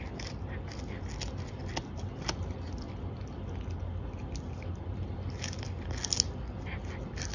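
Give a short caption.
Siamese cat biting and chewing a dried capelin: irregular small crunches and clicks of teeth on the fish.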